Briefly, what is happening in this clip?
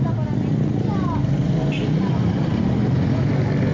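Busy street-market crowd: many people talking at once over motor scooter engines running close by.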